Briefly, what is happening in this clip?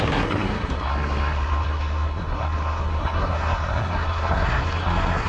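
Car engine running steadily with a low, even hum.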